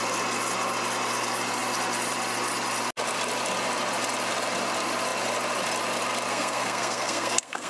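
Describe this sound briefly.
Horizontal metal-cutting bandsaw running steadily, its blade sawing through a quarter-inch 6061 aluminum plate bolted to an aluminum cylinder head.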